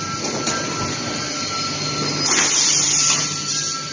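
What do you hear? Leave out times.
Sheet-metal cut-to-length line running: a steady machine hum with a thin whine.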